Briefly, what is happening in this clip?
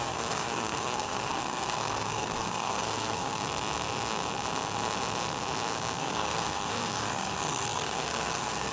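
ESAB Rebel 235 MIG welder running a steady arc along a corner seam, with a continuous, even crackle. It is feeding 0.035 wire under C25 shielding gas at 18.5 volts and 220 wire feed speed, settings in the short-circuit transfer range.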